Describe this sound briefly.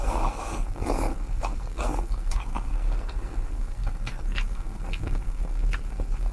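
A person eating cup noodles mixed with rice.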